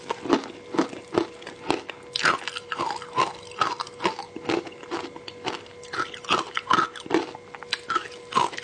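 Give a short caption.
Close-miked biting and chewing of crushed frozen matcha ice: dense, irregular crisp crunches in quick clusters. A faint steady hum sits underneath.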